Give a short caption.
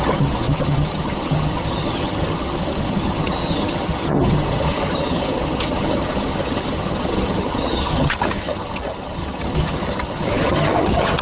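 Steady high-pitched chorus of insects chirping.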